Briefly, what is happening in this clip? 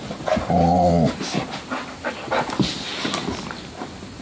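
Dogs playing together on carpet: scuffling and panting.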